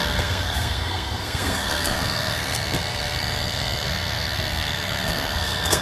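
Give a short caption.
Steady electric hum with several high steady tones from a Testo 320 combustion analyzer's sampling pump, running while it draws flue gas for a live measurement.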